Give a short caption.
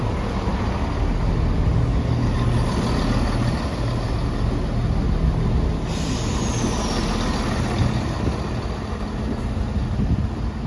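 Transport for Wales Class 170 Turbostar diesel multiple unit arriving at the platform, its underfloor diesel engines running with a steady low hum.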